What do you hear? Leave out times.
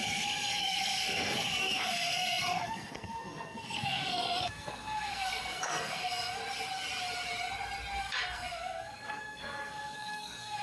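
Engine-room machinery noise: a whine that wanders slowly up and down in pitch over a steady hiss.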